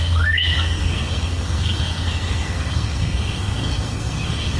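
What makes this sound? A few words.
songbird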